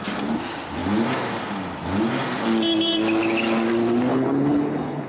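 Car engine pulling away and accelerating, its note rising twice as it goes up through the gears, then running steadily as it drives off.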